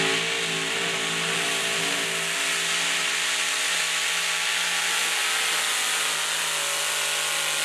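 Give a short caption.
Supercharged engine of a modified pulling tractor running hard under load while pulling a sled.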